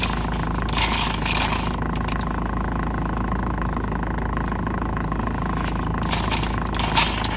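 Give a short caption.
Steady hum of a car's engine idling, heard inside the cabin.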